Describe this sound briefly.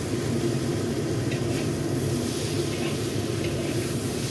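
Steamed eggplant and preserved mustard greens sizzling in oil in a wok, stirred and turned with a metal spatula, with faint scrapes here and there.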